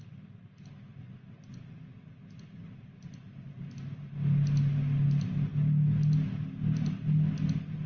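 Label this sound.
computer mouse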